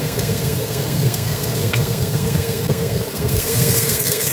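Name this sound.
frying food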